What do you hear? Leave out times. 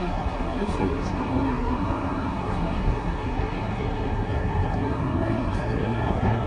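Steady road noise of a car driving along, heard from inside the cabin: engine and tyre hum with wind.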